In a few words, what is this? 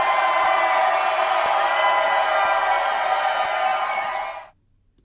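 crowd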